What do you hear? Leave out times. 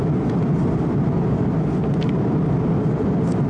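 Steady cabin noise of an Airbus A330-200 in cruise: a loud, low, even rush of engines and airflow.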